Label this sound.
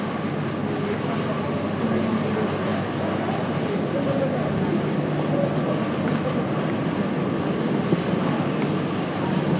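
station crowd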